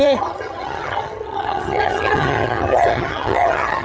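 Several people's voices talking and calling out over one another. A loud, drawn-out shout comes right at the start, and a dull bump sounds a little past halfway.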